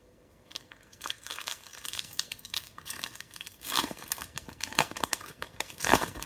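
Foil wrapper of a baseball card pack crinkling and tearing as it is ripped open by hand. The crackling starts about half a second in, with two louder rips about three and a half and six seconds in.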